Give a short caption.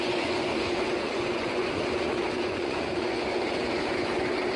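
Kawasaki jet ski engine running at a steady pitch while underway, a constant drone mixed with rushing wind and water noise.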